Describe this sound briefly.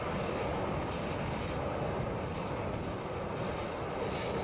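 Jet engine noise from a Boeing 737-800: a steady whine with a thin high tone.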